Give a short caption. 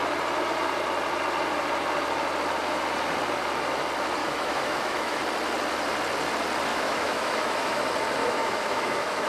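Excavator engines running steadily as the machines dig in mud, a continuous heavy drone.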